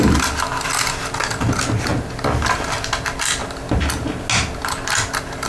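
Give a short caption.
Small metal screws, nuts and washers clicking and tapping against a 3D-printed plastic part as they are fitted by hand, in a long run of scattered ticks.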